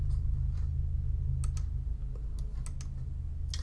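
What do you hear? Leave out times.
Computer mouse clicking at irregular intervals, many clicks coming in quick pairs, as points are placed one by one along an outline. A steady low hum runs underneath.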